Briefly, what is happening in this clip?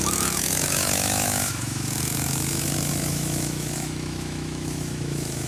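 Polaris ATV engine running steadily as the quad rides along.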